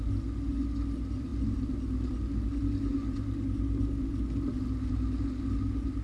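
Boat's outboard motor running steadily at trolling speed: a constant low drone with a faint steady high whine over it.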